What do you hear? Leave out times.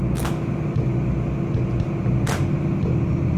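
Steady low hum of a diesel train's engines idling.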